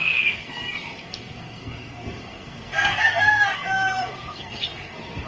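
A rooster crowing twice: a shorter call right at the start and a longer, louder one a little past the middle.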